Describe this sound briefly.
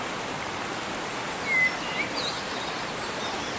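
Steady rushing water ambience.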